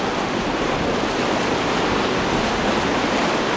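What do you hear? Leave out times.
Choppy sea and wind rushing steadily, an even roar of breaking waves and surf that swells briefly a couple of times.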